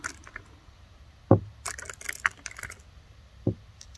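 Light clicking and rattling, with two short dull thumps about a second and a half and nearly four seconds in: handling noise at a shooting bench.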